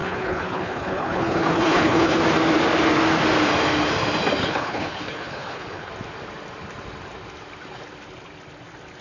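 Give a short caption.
Electric multiple-unit local train passing close by on electrified double track.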